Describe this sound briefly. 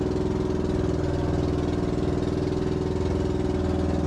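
A fishing boat's engine running steadily at constant speed, with an even, unchanging pitch.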